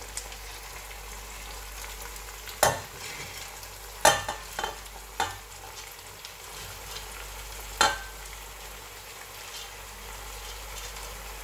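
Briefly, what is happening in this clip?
Vegetables and prawns frying in a stainless steel pot, with a steady sizzle.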